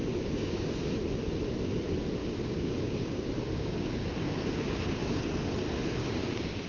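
Whitewater rapids rushing below, a steady, loud noise heavy in the low end, which cuts off abruptly near the end.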